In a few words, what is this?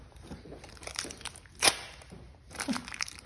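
plastic wrapper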